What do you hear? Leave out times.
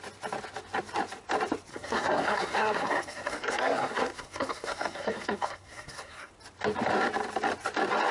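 A small brush scrubbing a greasy metal tube in a bowl of wash liquid, in rapid rubbing strokes that come in spells.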